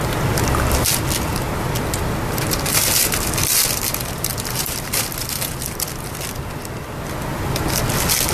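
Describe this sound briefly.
Fabric cat play tunnel rustling and crinkling in irregular bursts as cats scramble inside it and paw at it.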